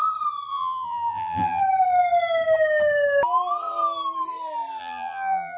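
A wailing siren, used as a wake-up alarm: a single tone that rises quickly, then glides slowly down for about three seconds, snaps back up about three seconds in, and glides down again.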